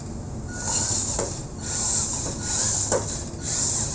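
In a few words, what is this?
RC truck motor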